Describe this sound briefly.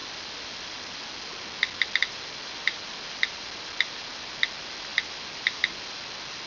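iPhone 4 on-screen keyboard key clicks as a search is typed on the touchscreen: about a dozen short, high clicks at an uneven pace.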